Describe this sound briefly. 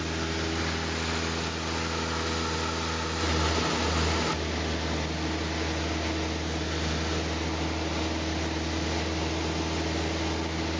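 Cessna 172 floatplane's piston engine and propeller droning steadily in cruise, heard inside the cabin.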